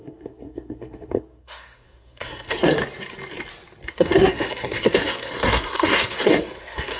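A foam fountain-drink cup being spun and batted around by hand on a granite countertop: faint rapid clicking at first, then after a short pause a steady scraping rustle broken by several sharp knocks. The cup tips over onto its side near the end.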